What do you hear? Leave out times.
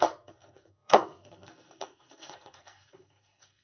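Packaging of a small wireless in-ear monitor set being opened by hand.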